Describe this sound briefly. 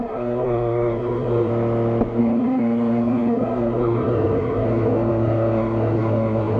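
BMW G80 M3's 3.0-litre twin-turbo inline-six, breathing through a non-resonated single midpipe, pulling hard under load.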